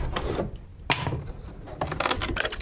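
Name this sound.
circular saw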